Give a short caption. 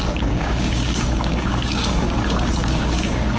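Ham and smoked sausage simmering in broth in a large aluminium pot, a steady bubbling, as cabbage leaves are dropped in with a few soft rustles, over a steady low hum.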